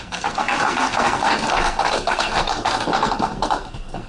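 A small audience clapping, a dense patter of hand claps that fades out near the end.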